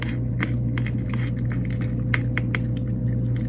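A cat chewing dry kibble: irregular crisp crunches, with a quick run of the loudest ones near the end. A steady low hum runs underneath.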